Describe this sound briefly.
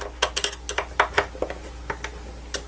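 Irregular small clicks and knocks of a screwdriver working the screws of a Fluke 87V multimeter's hard plastic case as the case is handled, busiest in the first two-thirds.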